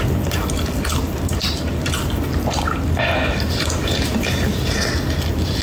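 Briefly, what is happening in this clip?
Close-miked wet chewing and mouth smacking of a person eating soft braised meat, with frequent sharp lip and tongue clicks over a steady low hum.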